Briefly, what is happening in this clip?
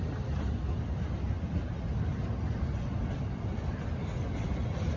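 Amtrak Amfleet passenger cars rolling past on the rails: a steady rumble of wheels on track.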